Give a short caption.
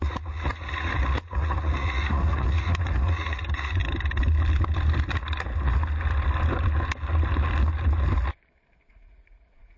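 Onboard camera sound from a mountain bike riding a rough singletrack.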